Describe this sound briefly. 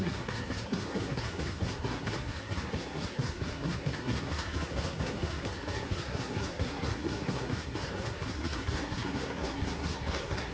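Express passenger train running at speed, heard at an open coach doorway: the steady running noise of the coach's wheels on the track, with no letup.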